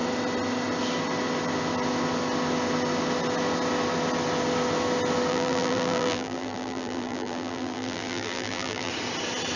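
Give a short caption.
Hydraulic baling press's electric motor and pump running with a steady whine.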